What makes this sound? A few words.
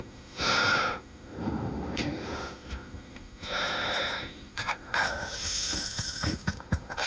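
drill pen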